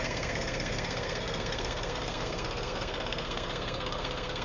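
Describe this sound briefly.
John Deere tractor's diesel engine running steadily as it pulls an onion seedling transplanter through the field.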